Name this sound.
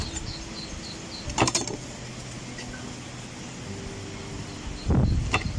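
knife chopping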